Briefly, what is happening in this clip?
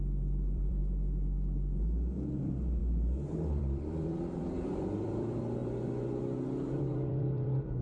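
Toyota Land Cruiser's engine heard from inside the cab, running steadily.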